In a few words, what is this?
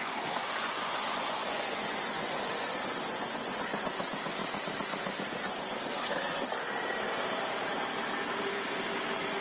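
belt sander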